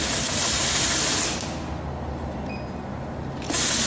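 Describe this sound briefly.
Roll cutter's circular blade spinning and cutting through a roll of asphaltic bitumen roofing membrane.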